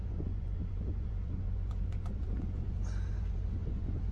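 Steady low hum of an idling engine, with a few faint clicks about two seconds in and a short scrape about three seconds in.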